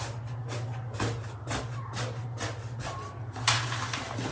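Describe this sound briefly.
Hands pressing and squeezing a fluffy foam slime.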